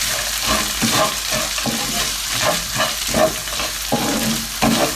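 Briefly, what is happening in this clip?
Wooden spoon stirring and scraping crumbled instant noodles, frozen vegetables and chopped tomatoes around a non-stick pan, over a steady sizzle of frying. The spoon gives many short, irregular scrapes and knocks.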